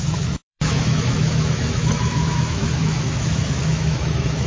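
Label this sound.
vehicle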